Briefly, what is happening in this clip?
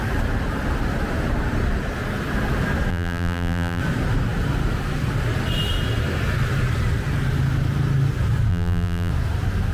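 Steady city street traffic: motor vehicles running and passing in a continuous low rumble, with voices of people nearby mixed in.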